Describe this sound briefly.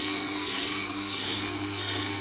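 Tormek sharpening machine running with a steady motor hum while a knife edge is honed on its CW-220 composite wheel, the chromium-oxide honing stage.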